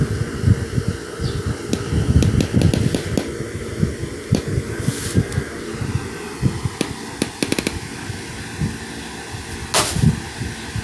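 Keys of a compact Bluetooth tablet keyboard being pressed, an irregular run of clicks and dull taps, densest around two and a half seconds in, with one sharper click about nine and a half seconds in.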